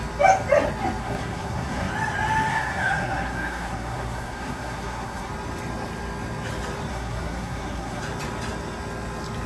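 A rooster crowing: one long call that rises slightly and falls away, about one and a half seconds in, with a fainter call near the end. Two short loud calls come just before it, near the start.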